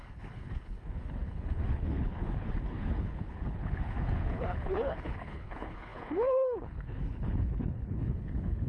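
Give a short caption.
Wind buffeting the microphone of a helmet-mounted camera on a mountain bike descending a rough dirt trail, with the continuous rumble of the ride surging and easing.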